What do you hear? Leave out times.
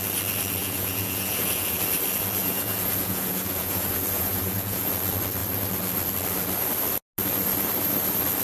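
Ultrasonic tank running: a steady hiss of water agitated by ultrasound, with a thin high-pitched whine and a low hum underneath.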